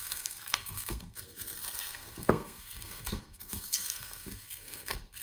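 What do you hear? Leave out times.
Glossy slime full of foam beads being kneaded and squeezed by hand: a dense, irregular crackling and crinkling, with a few louder snaps now and then.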